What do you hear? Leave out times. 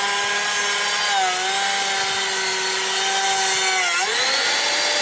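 DeWalt portable thickness planer running, its motor whine dropping in pitch while a rough-sawn post feeds through the cutterhead and rising again when the planer runs empty.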